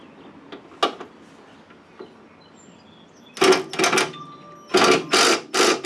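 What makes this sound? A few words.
cordless driver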